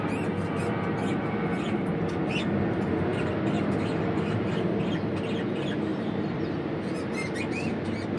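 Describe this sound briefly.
Budgerigar chick cheeping as it begs and is fed.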